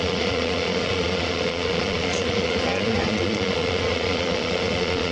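Steady machine hum with one constant mid-pitched tone running through it, and a few light clicks partway through.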